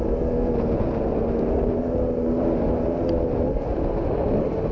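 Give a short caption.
KTM 250 XC-W two-stroke dirt bike engine running under way on a rough trail, its pitch shifting with the throttle.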